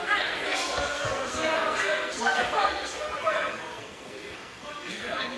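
Voices calling out in a hall over a cage fight, with a few dull low thuds from the fighters grappling against the cage.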